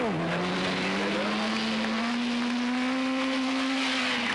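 Sport motorcycle engine running hard during a wheelie. Its pitch dips briefly at the start, then climbs slowly and holds steady, wavering slightly near the end.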